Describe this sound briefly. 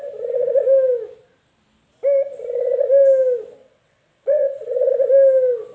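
Caged male collared dove (puter lokal) cooing over and over.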